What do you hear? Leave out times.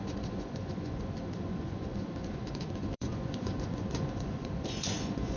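Precision screwdriver turning a small screw into a laptop's hinge mount: faint, scattered small clicks and scrapes.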